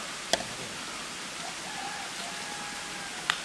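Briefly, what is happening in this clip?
Steady hiss of water.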